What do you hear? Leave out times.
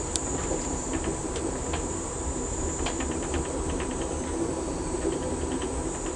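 Interior noise of an Amtrak Coast Starlight passenger car rolling downgrade: a steady low rumble of wheels on rail, with a thin, steady high-pitched whine over it and scattered light clicks and rattles.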